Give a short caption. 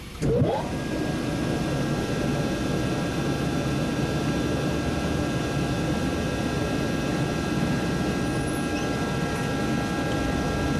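Rotary screw air compressor running with a steady hum.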